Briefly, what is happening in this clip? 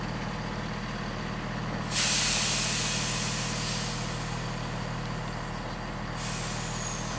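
Class 170 Turbostar diesel multiple unit idling.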